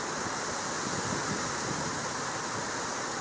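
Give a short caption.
Storm rain and wind as a loud, steady rushing noise.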